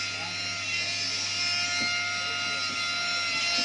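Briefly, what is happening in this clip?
Handheld jeweller's rotary tool running at a steady high whine while its small bit cuts a design into a gold piece.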